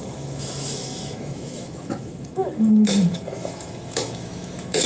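Mealtime table noises: a few sharp clinks and knocks of a spoon and dishes against a metal plate, the loudest about three seconds in together with a brief low voice sound, and more about four and five seconds in.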